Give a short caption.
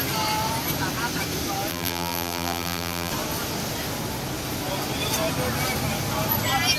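Busy street ambience: a steady rumble of road traffic under the scattered chatter of a crowd of people.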